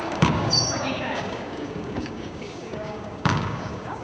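A basketball bouncing on a hardwood gym floor, two single bounces about three seconds apart, with a short high squeak just after the first.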